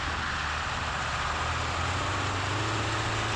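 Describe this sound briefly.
Diesel engines of two Oliver tractors, a Caterpillar 3150 V8 and a Detroit Diesel 4-53, running.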